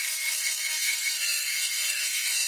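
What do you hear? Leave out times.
A small electric power tool's motor running with a steady whine whose pitch wavers slightly, as under light load.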